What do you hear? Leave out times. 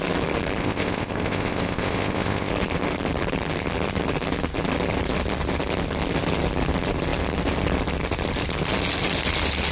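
Brothers Dustup 200 g fountain firework spraying sparks with a steady rushing noise.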